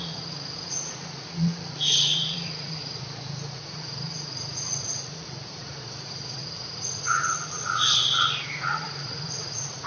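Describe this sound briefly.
Insects trilling steadily at a high pitch over a low steady hum, with scattered short high chirps.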